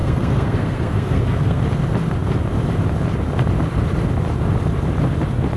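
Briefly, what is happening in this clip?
Motorcycle riding at steady highway speed: wind rushing over the microphone with the engine of a Yamaha Fazer 250, a single-cylinder bike, running underneath as a low, even rumble.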